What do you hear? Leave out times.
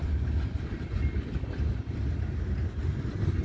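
Freight train cars, covered hoppers and tank cars, rolling steadily through a level crossing: a continuous rumble with wheels clacking over the rails.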